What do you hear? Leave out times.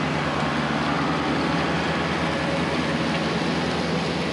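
Kubota L4060 tractor's diesel engine running steadily under load, driving a mower through tall grass, with the rush of the cutting blades over the engine drone.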